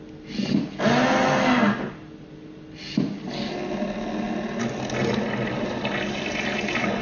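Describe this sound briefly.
A homemade Arduino sugar dispenser and stirrer at work.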